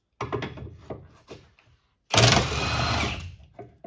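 Electric impact wrench hammering in one loud burst of about a second, loosening a nut on a car's transmission crossmember. Before it comes about a second of clicks and short rattles.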